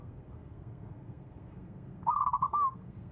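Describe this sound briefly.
Zebra doves (perkutut) cooing.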